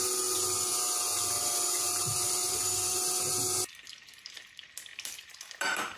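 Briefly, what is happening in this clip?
Food frying in a pan, an even sizzle with a utensil stirring and knocking against the pan now and then.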